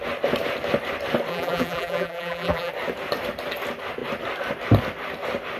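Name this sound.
washing machine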